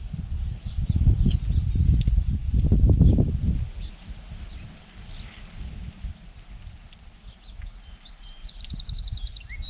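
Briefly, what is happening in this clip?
Wind buffeting the microphone in gusting low rumbles, in two long spells.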